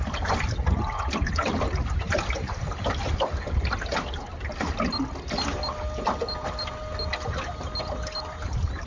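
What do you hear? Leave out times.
Small aluminium boat under way across open water: a steady low rumble of wind buffeting the microphone, with water splashing against the hull.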